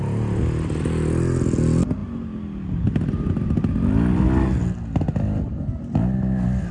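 Jeep Gladiator's engine revving as it works off-road, its pitch rising and falling several times, with a few knocks and clatter from the truck.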